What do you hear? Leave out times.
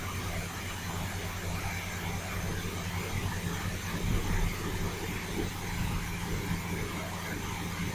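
Steady low droning hum with an even hiss of background noise.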